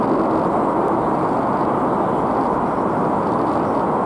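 Steady rumbling noise of an ES1P 'Lastochka-Premium' dual-voltage electric multiple unit approaching along the tracks, heard from some distance in the open air.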